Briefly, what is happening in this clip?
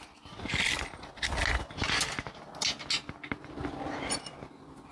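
Hex key and bolts clinking against a Tektro mechanical disc brake caliper as its mounting bolts are threaded back in by hand: a scattered series of sharp metallic clicks and taps.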